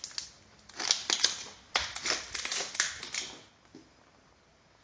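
Footsteps crunching and crackling over dry leaves and broken debris on a hard floor, then stopping for the last second and a half.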